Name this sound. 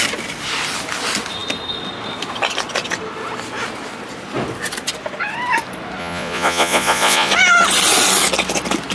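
kitten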